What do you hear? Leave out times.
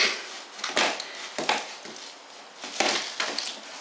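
A German shepherd playing with a tube-shaped treat toy, mouthing and chewing it and knocking and pushing it about on the floor, with irregular knocks, scrapes and rustles throughout.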